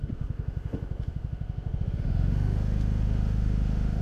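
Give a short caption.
Motor scooter engine running steadily while riding.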